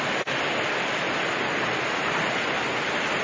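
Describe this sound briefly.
Mountain stream rushing steadily over rocks, an even hiss of flowing water.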